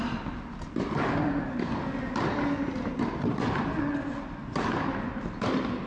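Tennis balls being struck and bouncing, sharp pops that echo around a large indoor tennis hall, about nine in quick, irregular succession.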